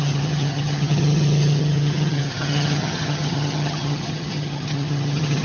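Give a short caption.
Motor vehicle engines running, their drone swelling and fading.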